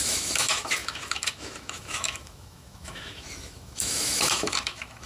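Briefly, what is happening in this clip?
Hand wire strippers closing on solid 12-gauge copper wire and pulling the insulation off, with a few sharp clicks and short scraping noises as the jaws bite and slide.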